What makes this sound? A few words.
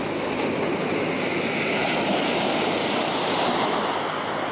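ocean waves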